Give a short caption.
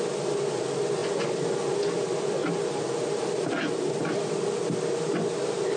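A steady mechanical hum with scattered light clicks and knocks.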